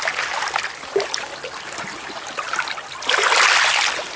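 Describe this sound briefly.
Gentle sea waves lapping at a pebble beach.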